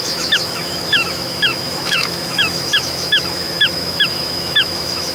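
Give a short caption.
Small pratincole calling.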